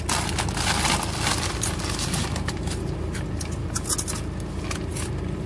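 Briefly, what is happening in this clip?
Rustling, crinkling and scraping as plastic food packaging is handled close up, over a steady low hum inside a car's cabin.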